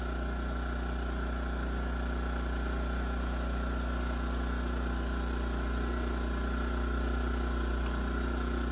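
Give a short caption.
Small four-stroke engine of an A-iPower SUA2000 inverter generator running steadily. It has been repaired by cleaning its clogged carburettor main jet and is now running without load.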